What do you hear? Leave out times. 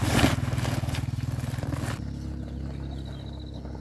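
Rustling and crackling of a woven plastic sack being packed with bananas over a loud low rumble.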